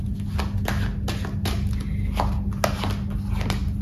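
A deck of tarot cards being shuffled in the hands: a run of soft, quick card slaps, about three a second, over a faint steady hum.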